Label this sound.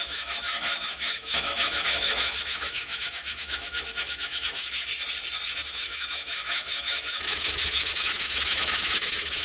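file and sandpaper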